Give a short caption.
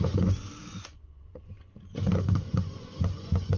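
A 12 V cordless drill-driver running in two bursts as it backs out the screws holding an amplifier board.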